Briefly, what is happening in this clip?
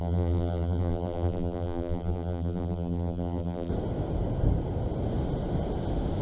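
Sea surf surging and breaking over shoreline rocks in rough water, a steady wash of noise, with wind on the microphone.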